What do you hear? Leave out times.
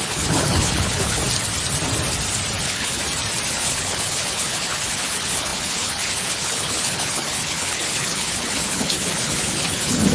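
Thunderstorm.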